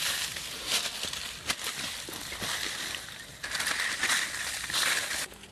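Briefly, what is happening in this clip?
A long blade digging and scraping into dry, sandy soil at a burrow.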